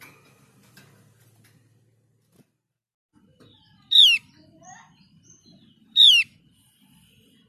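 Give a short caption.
Javan grey-throated white-eye calling.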